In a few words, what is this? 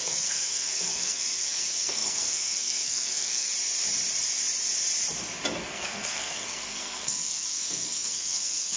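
woodworking machine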